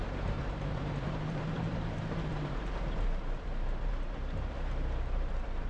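Cab interior of a 2010 Toyota Hilux pickup driving in heavy rain: steady engine hum and tyre noise on the wet road, with rain falling on the roof and windscreen. A slightly higher engine hum comes in between about a half and two and a half seconds in.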